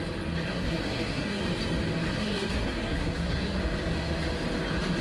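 CSX empty coal train rolling past, a steady rumble of wheels on rail with light scattered clicks, heard from inside a car.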